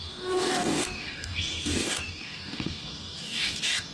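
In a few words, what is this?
wood scraping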